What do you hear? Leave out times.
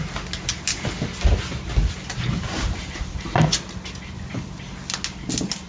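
Crinkling and tearing of a Maggi masala powder sachet being opened and shaken over the pan.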